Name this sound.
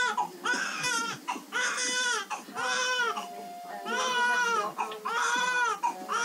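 baby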